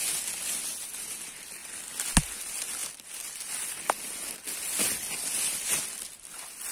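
Rustling and crackling of forest-floor leaves and twigs, irregular, with one sharp knock about two seconds in and a fainter click a little later.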